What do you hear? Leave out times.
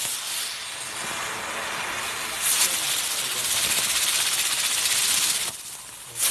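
Small ground firework hissing loudly as it spews sparks and smoke.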